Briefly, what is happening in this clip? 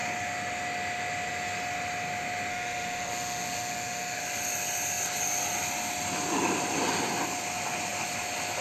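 Small electric pressure washer running steadily with a constant whine while its water jet hisses against an AC condenser coil.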